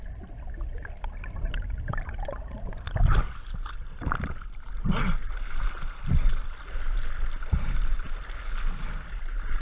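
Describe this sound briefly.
Water sloshing and splashing right at the microphone of a swimming diver's action camera as it moves at and below the river surface.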